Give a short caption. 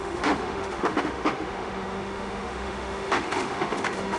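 Ponsse Buffalo Alpine forwarder's diesel engine running steadily as its hydraulic crane loads logs, with scattered wooden knocks and clunks as logs are gripped and dropped onto the load.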